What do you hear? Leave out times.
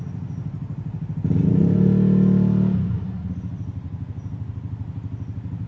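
Honda S-Wing 125 scooter's single-cylinder engine running through a Turbo Kits exhaust with the baffle removed, as the scooter rides away along the road.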